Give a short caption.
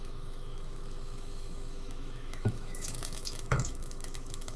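A wooden spatula stirs a soy-sauce and caramel broth in a stainless steel pot as it heats toward the boil, with light crackling.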